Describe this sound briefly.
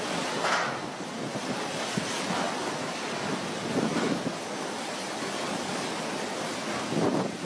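Tropical storm wind rushing steadily and buffeting the microphone, with several stronger gusts standing out briefly.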